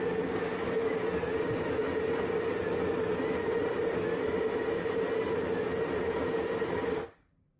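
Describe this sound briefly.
Breville electric coffee grinder grinding espresso beans.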